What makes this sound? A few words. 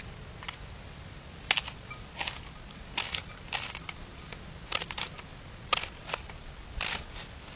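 knife cutting onion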